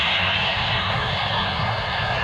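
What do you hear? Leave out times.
English Electric Lightning F6's two Rolls-Royce Avon turbojets running at taxi power: a steady high-pitched whine over a low rumble. The sound grows louder as the jet approaches.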